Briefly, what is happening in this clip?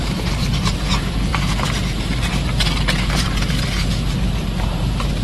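Sheet of origami paper rustling and crackling as hands fold and crease it: scattered soft crinkles and ticks over a steady low hum.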